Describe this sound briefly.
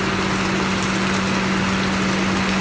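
Heavy rain falling steadily, with an engine droning low underneath.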